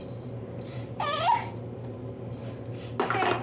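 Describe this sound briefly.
A toddler's short high-pitched vocal sounds and laughter.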